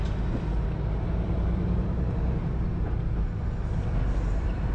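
Semi-truck cab interior while driving: the tractor's diesel engine and road noise form a steady low drone.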